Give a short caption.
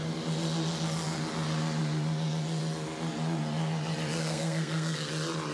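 Street-class diesel pickup truck engine at a truck pull.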